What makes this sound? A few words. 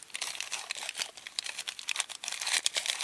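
crinkling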